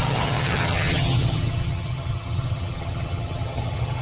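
A road vehicle passes close by, its rushing noise swelling to a peak about a second in and then fading away. A steady low hum runs underneath.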